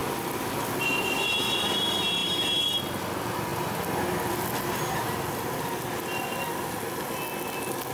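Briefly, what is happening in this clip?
Steady noise at a street food stall.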